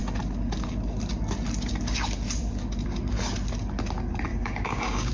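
Protective film being peeled off a clear plastic paint palette: faint, irregular small crackles and crinkles, with a louder crackle just before the end.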